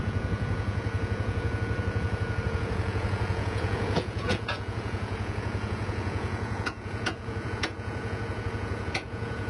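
Diesel tractor engine running steadily close by, a low, evenly pulsing throb. Several sharp clicks or knocks come through over it in the second half.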